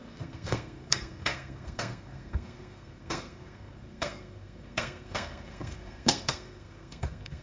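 Irregular sharp clicks and taps of footsteps on bare wooden floorboards, about a dozen, the loudest a little before the end.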